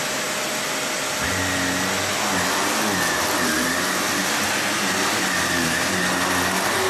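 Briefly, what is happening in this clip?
Upright vacuum cleaner running steadily.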